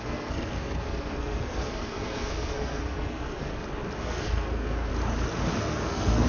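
Wind rushing over a phone microphone above sea water washing against a boat's hull, with heavier low rumbles of wind about halfway through and again near the end.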